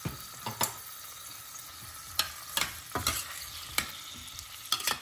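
Baby potatoes sizzling steadily in olive oil and garlic butter in a pan as they are stirred, with several sharp knocks of the utensil against the pan.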